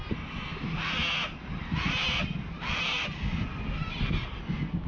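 A bird giving three harsh, caw-like calls about a second apart, over low wind rumble on the microphone.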